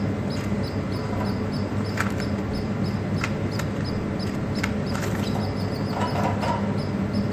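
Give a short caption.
Pet canaries pecking and hopping on newspaper in a wire cage, with a few sharp taps.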